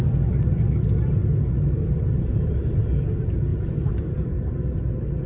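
Steady low rumble inside the cabin of an Airbus A330 taxiing, the engines and rolling gear heard through the fuselage, easing slightly toward the end.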